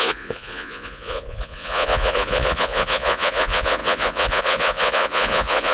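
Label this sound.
scrub brush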